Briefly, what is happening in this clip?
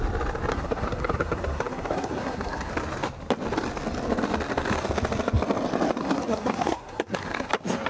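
Skateboard wheels rolling over brick paving, broken by sharp clacks of the board hitting ledges and the ground several times.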